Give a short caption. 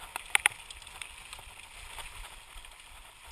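Lapierre Spicy full-suspension mountain bike descending a rocky trail at speed: tyres rumbling and crunching over stones, with frequent knocks and rattles from the bike.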